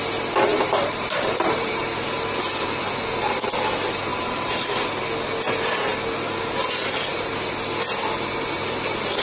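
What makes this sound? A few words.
belt grinder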